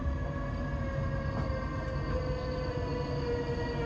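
MÁV class 480 electric locomotive (Bombardier TRAXX) moving slowly past at low speed, its electric drive giving a steady whine of several tones that drift slowly down in pitch, over a low rumble of wheels on rail.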